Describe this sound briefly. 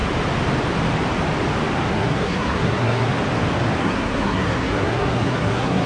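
Heavy rain pouring down: a loud, steady, dense hiss of the downpour that does not let up.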